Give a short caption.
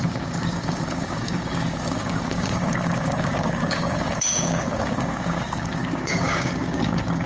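A spoon stirring a pot of simmering soup, scraping and knocking irregularly against the metal pot, over a steady bubbling.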